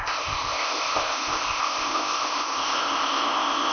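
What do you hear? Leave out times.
Corded immersion (stick) blender running in a tall plastic beaker, puréeing a thin liquid sauce: a steady motor whir with churning liquid.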